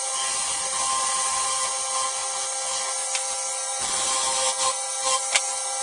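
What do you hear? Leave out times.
Wood lathe running with a steady hum while a hand-held turning tool scrapes and cuts beads into a spinning wooden spindle.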